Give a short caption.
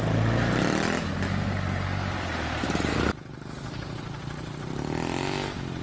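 Mitsubishi Fuso trucks' diesel engines working through deep mud.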